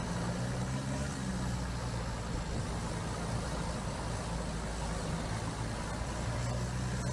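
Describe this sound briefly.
An engine running steadily.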